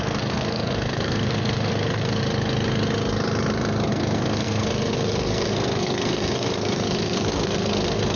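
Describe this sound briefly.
A fishing boat's engine running steadily at a constant speed.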